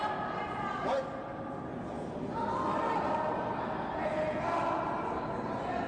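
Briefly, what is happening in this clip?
Indistinct voices of curlers talking among themselves on the ice, under the steady hum of the rink.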